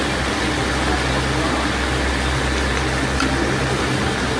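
Steady background hum and hiss, with one sharp click about three seconds in.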